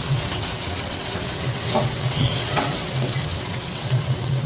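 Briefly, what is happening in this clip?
Bitter gourd and tomato curry sizzling in a pan as a spatula stirs through it.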